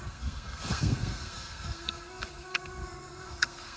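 Quadcopter drone's propellers buzzing steadily in flight, with low wind rumble on the microphone and a few short sharp ticks in the second half.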